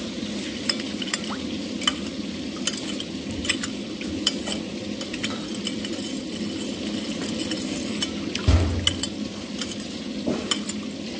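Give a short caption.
Metal spoon stirring a vinegar-and-ketchup sauce in a cut-glass bowl, clinking against the glass again and again at an uneven pace.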